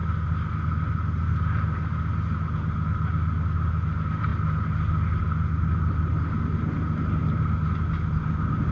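A steady low engine drone with a constant higher hum over it, unchanging throughout.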